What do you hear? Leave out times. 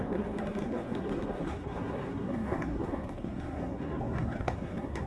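Skateboard wheels rolling on parking-lot pavement: a steady rumble that gradually fades, with a few faint clicks.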